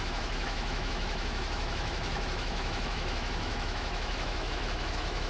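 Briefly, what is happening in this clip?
Kenworth 848 rock truck's diesel engine idling steadily, heard from inside the cab as an even, low rumble.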